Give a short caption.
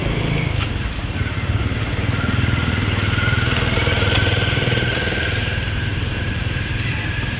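An engine running steadily in the background, a low even rumble, with a few faint, brief high calls over it.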